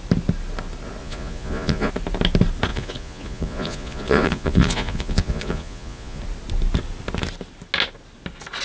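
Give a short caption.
Scalpel blade scraping and cutting into the plastic housing of a Wago 222 lever wire connector: a run of irregular scratchy strokes with a few sharper clicks.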